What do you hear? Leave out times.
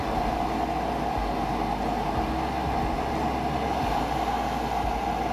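Plumber's gas torch burning with a steady rushing flame noise, its flame held on a copper water pipe to dry out the water inside before soldering.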